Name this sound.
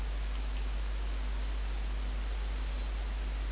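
electrical hum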